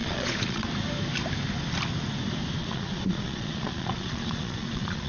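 A caught fish dropped into a black plastic bucket, with one sharp thump about two and a half seconds in and a few faint clicks around it. A steady low rumble runs underneath.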